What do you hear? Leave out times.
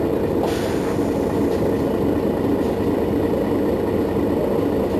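Mercedes-Benz Citaro facelift city bus idling steadily at a stop, its rear-mounted diesel engine running with an even hum.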